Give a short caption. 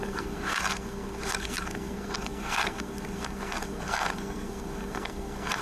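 3x3 Rubik's cube being turned fast by hand during a solve: an irregular run of plastic clicks and clacks as the layers snap round, some sharper than others, over a steady low hum.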